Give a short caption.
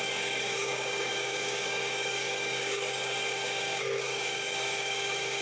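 Metal lathe drilling into a metal bar with a large twist drill.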